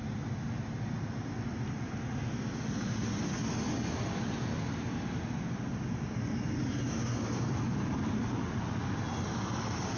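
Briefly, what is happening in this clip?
Passing street traffic for most of the time.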